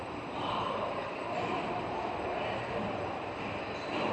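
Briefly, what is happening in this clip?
Steady mechanical hum and hiss of running factory machinery, with a faint high steady tone over it.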